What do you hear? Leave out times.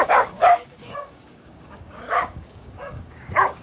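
Dogs barking during play.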